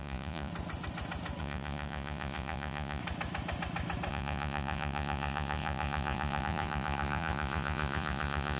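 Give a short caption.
Quick G3000 Zeva hand tractor's single-cylinder Kubota diesel engine running under load while ploughing a flooded rice paddy, a rapid, even chugging.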